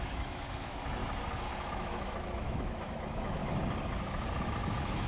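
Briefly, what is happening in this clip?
Diesel truck engine idling steadily close by.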